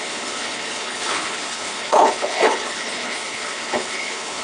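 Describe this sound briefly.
Frying oil in a small electric deep fryer sizzling steadily, with irregular sharp metal clicks and clinks as cooked French fries are lifted out with a utensil and set on a wire mesh rack.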